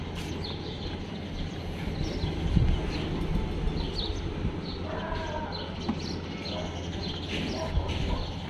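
Small birds chirping on and off over a steady low hum, with a brief pitched call about five seconds in.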